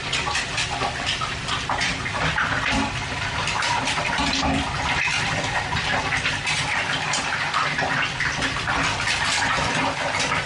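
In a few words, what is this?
dishes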